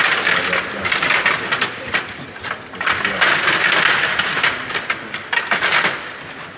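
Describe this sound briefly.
Stiga table hockey game in play: rapid clacking and rattling of the control rods and plastic players.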